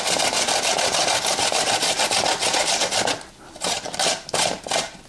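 Cucumber being grated on a hand grater: quick, even rasping strokes that stop about three seconds in, followed by a few more strokes before the end.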